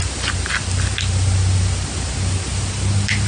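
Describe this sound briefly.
Scattered small plastic clicks and ticks from hands handling slime containers and add-ins, over a low steady hum.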